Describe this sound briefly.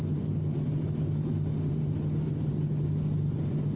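Turboprop airliner's engines and propellers droning steadily, heard inside the passenger cabin, with a deep hum and a thin high whine.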